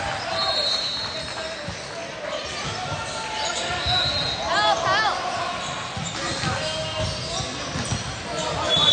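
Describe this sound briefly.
Gym noise during volleyball play: players' and spectators' voices echoing in a large hall, ball hits and knocks, and about a dozen short, high chirps scattered through it.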